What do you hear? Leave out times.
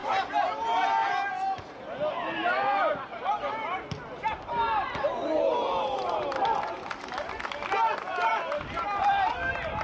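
Many voices shouting and calling out over each other across a football pitch, with continuous crowd chatter; no single voice stands out.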